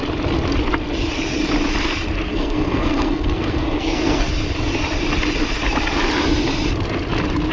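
Onboard sound of a mountain bike riding loose, dusty forest singletrack: tyres rolling over dirt and gravel with the bike's mechanical rattles and faint ticks, under steady wind noise on the camera microphone.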